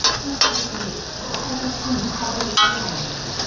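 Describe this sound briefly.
Tteokgalbi (Korean minced short rib patties) sizzling as they cook on a hot surface.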